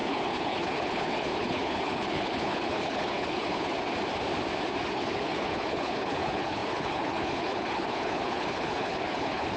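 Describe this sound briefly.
Ocean surf breaking offshore: a steady, even rushing wash of waves without separate crashes.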